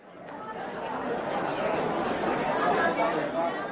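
Indistinct murmur of many people talking at once in a large hall, fading in over the first second.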